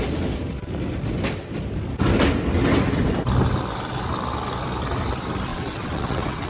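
A motor vehicle running: a steady, noisy rumble that shifts abruptly a couple of times.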